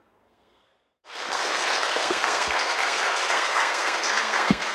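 Audience applauding in a lecture hall. It starts abruptly about a second in and ends with a few last scattered claps.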